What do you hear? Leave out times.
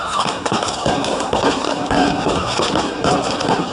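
Fireworks.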